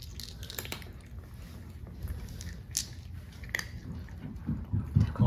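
Cats crunching pieces of dry kibble: a few sharp, scattered crunches with softer chewing between.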